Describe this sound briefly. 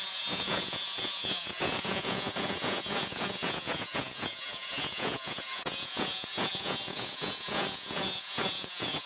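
Electric angle grinder with an abrasive disc grinding a steel chisel blade: a steady, gritty grinding hiss with fast rasping pulses as the disc works the metal.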